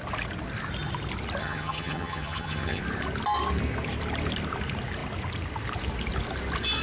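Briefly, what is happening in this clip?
Water trickling, pouring and splashing as stainless steel pots and bowls are hand-washed in a large steel basin of soapy water, with light clinks of steel on steel.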